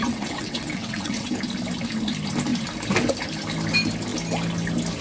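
A thin stream of water pouring from a pipe into a koi pond, splashing steadily onto the surface, with a low steady hum underneath.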